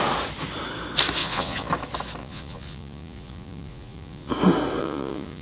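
A person breathing out and sighing quietly, twice, with a short run of faint crackling rustles between them.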